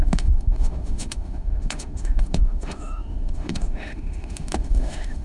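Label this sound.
campfire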